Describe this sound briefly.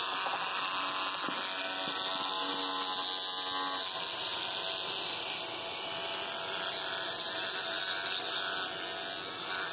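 Battery-powered electric toothbrush buzzing steadily while a capuchin monkey holds it to his mouth.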